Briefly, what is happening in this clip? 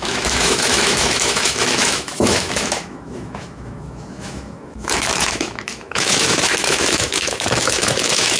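Paper shopping bag and plastic snack wrappers rustling and crinkling as packs of biscuits are taken out and handled.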